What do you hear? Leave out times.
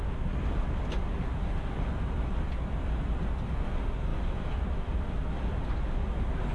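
Steady cabin noise of a Mercedes-Benz Tourismo coach cruising on the motorway: engine drone and tyre noise on a wet road.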